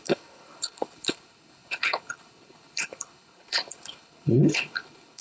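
Chewing Skittles candies in the mouth: faint, scattered wet clicks and smacks of chewy candy being worked between the teeth. A short voiced "mm"-like sound comes about three-quarters of the way through.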